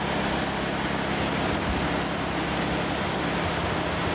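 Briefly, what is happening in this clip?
Propeller wash from the bulk carrier FEDERAL ELBE churning the water at its stern.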